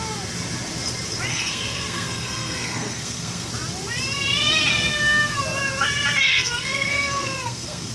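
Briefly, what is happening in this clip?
A house cat yowling in long, drawn-out calls: three of them.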